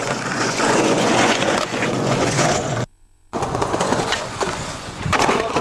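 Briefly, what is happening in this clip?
Skateboard wheels rolling over stone paving: a steady, loud grinding rush, broken by occasional sharp clacks of the board.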